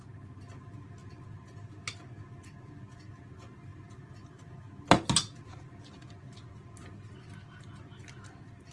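A metal spoon clinking twice in quick succession against a steel pot of béchamel sauce about five seconds in, with one fainter clink earlier, over a steady low hum.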